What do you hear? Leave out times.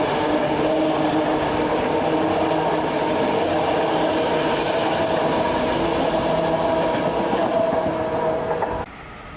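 Container freight train wagons rolling past on the rails. After an abrupt change, a DB class 101 electric locomotive hauling passenger coaches runs by with a steady whine over the wheel and rail noise.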